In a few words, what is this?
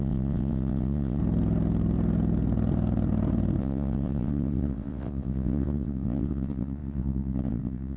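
motorcycle engine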